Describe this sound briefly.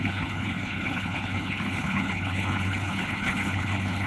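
Kubota DC-70 Plus combine harvester's diesel engine and machinery running steadily.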